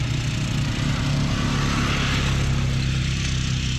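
Quad bike (ATV) engine running with a steady hum as it passes close by.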